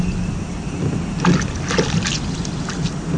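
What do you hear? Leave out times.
Lake water splashing lightly as a hand is dipped and rinsed beside a kayak.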